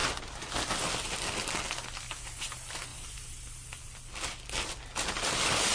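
Plastic mailing bags and packaging crinkling and rustling as they are handled, in bursts near the start and again near the end, quieter in between.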